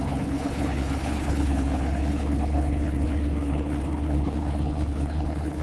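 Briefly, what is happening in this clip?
A hot rod sedan's engine running steadily at low speed as the car rolls slowly up and close past, growing louder as it nears.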